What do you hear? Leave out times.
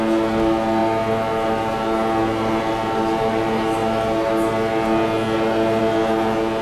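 Cruise ship Carnival Dream's horn sounding one long, steady blast at an unchanging pitch, a warning to small boats crossing the ship's path.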